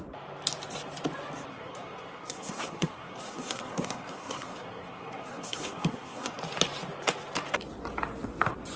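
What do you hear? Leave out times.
Sheets of paper being handled at a desk.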